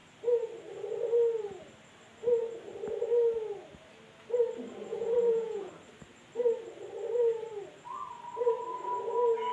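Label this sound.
dove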